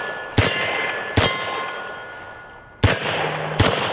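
Beretta M9 9mm pistol fired four times at an unhurried pace, the first two shots close together and the last two after a short pause. Struck steel targets ring after the shots, and the ringing from a hit just before carries over at the start.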